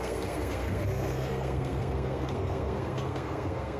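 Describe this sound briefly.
HO-scale model trains running on the track: a steady motor hum and wheel rumble.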